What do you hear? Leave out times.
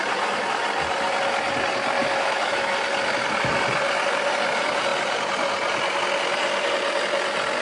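Mattel Wacky Washer toy washing machine running: its small electric motor whirs steadily as the drum spins the toy clothes, with a faint steady hum and occasional soft knocks.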